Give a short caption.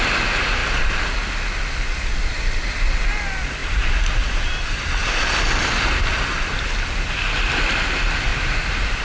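Small surf waves washing in and receding at the water's edge, several swells of hiss rising and fading, over a steady low rumble of wind on the microphone.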